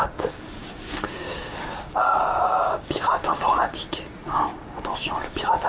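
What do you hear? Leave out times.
A man whispering in French, a continuous run of breathy whispered speech with hissing sibilants.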